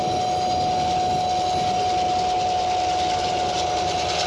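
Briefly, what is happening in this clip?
Ore train's diesel locomotive running steadily, a constant high whine over a heavy engine rumble.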